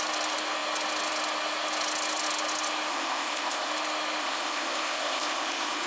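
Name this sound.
metal file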